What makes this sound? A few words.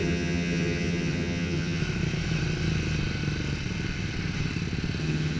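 ATV engine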